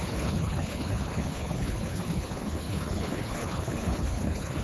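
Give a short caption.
Ocean surf: a steady rush of waves breaking on the reef and washing up the sand, with wind buffeting the microphone.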